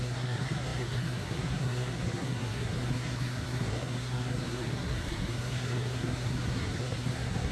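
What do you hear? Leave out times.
Steady mechanical room hum, like air-conditioning or fans.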